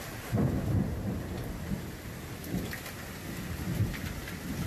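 Heavy rain falling steadily, with low rumbles of thunder swelling about half a second in and again near three and four seconds.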